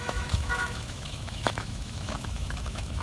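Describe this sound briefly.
Small open wood fire crackling and hissing steadily, with frequent small pops, as fish roast on sticks over it.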